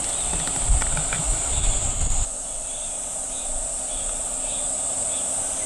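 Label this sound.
knife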